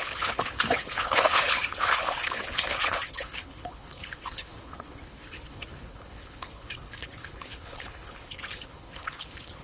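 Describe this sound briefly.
Water splashing and trickling in uneven bursts as a clay bowl of grubs is rinsed and sloshed in a shallow stream.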